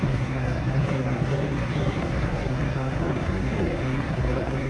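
Fire engine pump running steadily with a constant low hum, under the rushing hiss of a fire hose being used to fight the fire.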